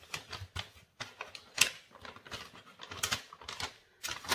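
Small kraft-paper gift bag being opened and handled, crinkling and crackling in quick irregular clicks.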